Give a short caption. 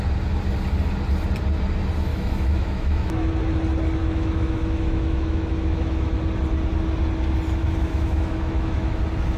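Large gas carrier's engines and machinery humming steadily, a few held tones over a deep rumble.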